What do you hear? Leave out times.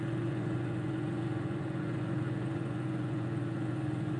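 Farm tractor engine idling.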